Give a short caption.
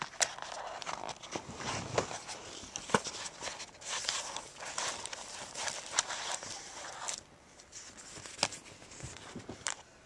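Paper insert and cardboard packaging rustling and crinkling as they are handled, in uneven spells, with scattered light clicks and taps.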